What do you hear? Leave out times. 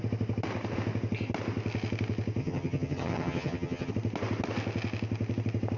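Suzuki Raider 150 carbureted single-cylinder four-stroke engine running steadily with an even pulsing exhaust note.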